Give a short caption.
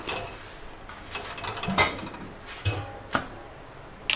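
Slotted spatula scraping and tapping on a flat tawa as a chapati is pressed and flipped: scattered short clicks and scrapes.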